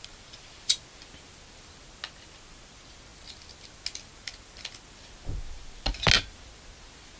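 Small clicks and light knocks of a Dyson DC03 vacuum cleaner's parts being handled, with a low bump and then one sharp, loud click about six seconds in.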